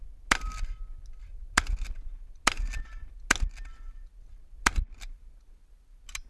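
About six shotgun shots of birdshot fired roughly a second apart, two of them in quick succession about four and a half seconds in. After some shots comes a short ringing tone from steel targets being hit.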